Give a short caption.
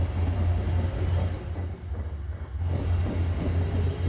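VIA Rail passenger cars rolling past close by with a heavy rumble and rhythmic wheel clatter.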